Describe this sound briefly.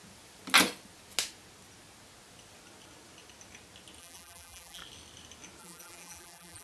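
Small fly-tying scissors snipping off the butts of CDC feathers tied to a hook.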